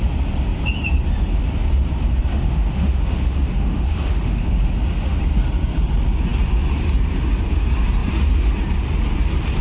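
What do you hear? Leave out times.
A rake of Indian Railways BOXNHL open-top freight wagons rolling past at close range: a steady, heavy rumble of steel wheels on the rails.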